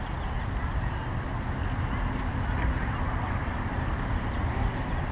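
Steady low rumble of wind buffeting a GoPro camera's microphone, with a few faint distant calls.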